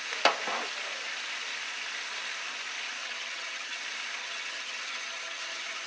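Catfish nuggets frying in a pan, a steady sizzle. About half a second in there is a sharp click, followed closely by a softer one.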